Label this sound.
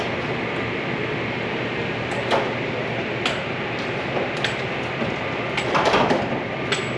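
room noise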